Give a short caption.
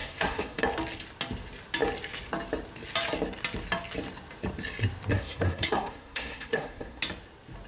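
A spatula repeatedly scraping and clicking against a stainless-steel pan as fennel seeds, dried red chilies and chopped vegetables are stirred while they fry in hot oil, over a steady sizzle.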